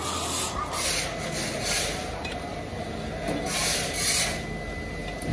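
Repeated rasping, scraping strokes every second or two over steady workshop machine noise, as in work on cast iron parts.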